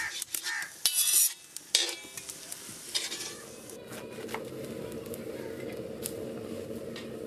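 Utensils clinking sharply a few times, some with a short ring, then marinated chicken pieces sizzling steadily on a hot flat iron griddle, with a knife tapping and scraping the iron now and then.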